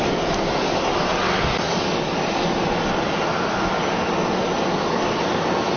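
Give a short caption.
Jet engines of an Airbus A320 airliner running at taxi power.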